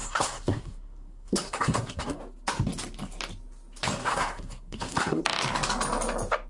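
Polymer parts of a disassembled G36-type rifle and its magazine being picked up and set down on a desk mat: a string of light plastic clicks and knocks, with a longer rubbing noise about five and a half seconds in.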